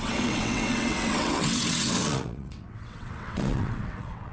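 Power drill driving a screw into the camper's aluminium siding: the motor whines steadily for about two seconds and stops, then gives one short burst about a second later.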